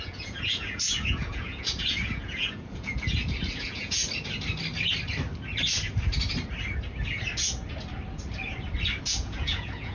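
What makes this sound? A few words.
bird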